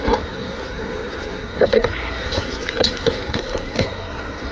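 Handling noise: a handful of short, scattered knocks and clicks from gloved hands and the camera being moved around under the car, the loudest about three and four seconds in.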